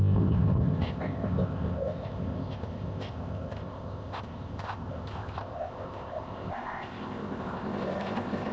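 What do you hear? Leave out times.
City bus running.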